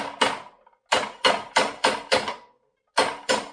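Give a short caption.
Steel hammer striking a socket held on the bearing's outer race, driving a front wheel bearing into a motocross wheel hub.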